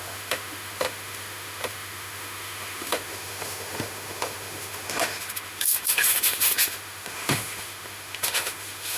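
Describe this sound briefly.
A cloth wiping and rubbing an amplifier's removed front faceplate, with scattered light clicks and knocks from handling the parts.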